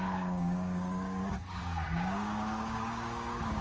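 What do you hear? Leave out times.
Drift car's engine held high in the revs through a slide, heard from inside the cabin, with tyres squealing.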